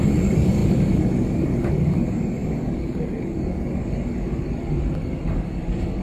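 Steady rumble of a parked airliner and the airport ramp, with a faint high whine over it, slowly fading.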